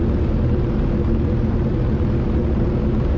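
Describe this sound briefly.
Yak-52TW's nine-cylinder M-14P radial engine and propeller running steadily in level cruising flight, heard from a camera mounted outside on the wing.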